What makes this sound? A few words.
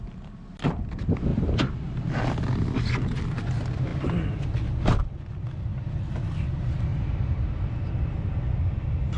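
car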